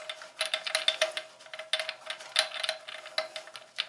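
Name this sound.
plastic locknut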